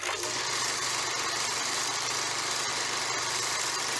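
Steady, loud mechanical whirring noise with a low steady hum underneath.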